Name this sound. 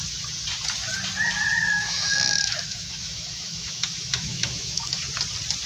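rooster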